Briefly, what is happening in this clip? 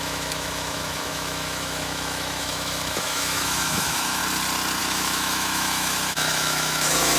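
Engine-driven pressure washer running steadily.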